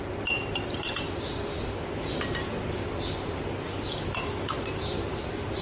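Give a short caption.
A white spoon clinking against a glass bowl and drinking glass while ladling drink: about eight sharp clinks, some ringing briefly, in small irregular groups over a steady low background noise.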